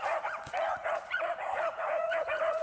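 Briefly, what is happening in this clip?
A pack of beagles baying on a rabbit's trail.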